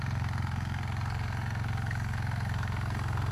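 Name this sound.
tiller engine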